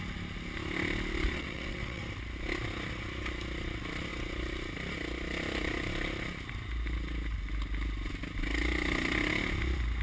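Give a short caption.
Dirt bike engine running while riding a rocky gravel trail, its revs rising and falling with the throttle, over the clatter and scrape of the bike going over loose stones.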